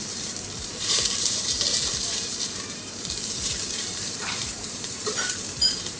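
Slices of wagyu beef sizzling and crackling on a yakiniku grill's wire mesh over glowing coals, the fat spitting as the meat is turned with tongs. The sizzle swells for a second or so about a second in.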